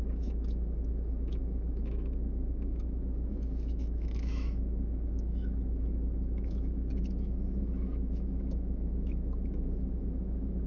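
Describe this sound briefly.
Steady low rumble of a car's engine and tyres heard from inside the cabin while driving.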